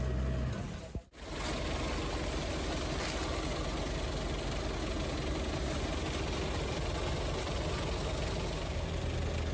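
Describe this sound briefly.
Off-road 4x4 vehicle engine running and revving, its pitch rising and falling as it works.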